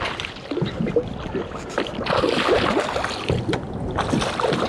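Water sloshing and splashing against the hull of a Seastream Angler 120 PD fishing kayak, with wind on the microphone and small irregular knocks.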